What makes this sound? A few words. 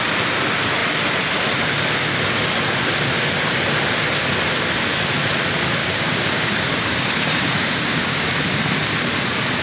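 noise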